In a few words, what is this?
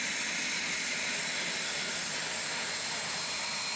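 jet engine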